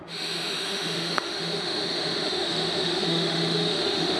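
DC TIG welding arc at about 20 amps on thin razor blades, a steady hiss that starts just after the beginning, with one short tick about one and a half seconds in.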